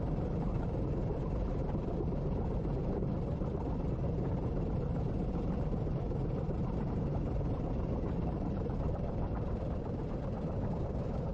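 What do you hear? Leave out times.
Steady running noise of the 15-inch gauge steam locomotive River Mite and its train under way on the line, holding an even level throughout.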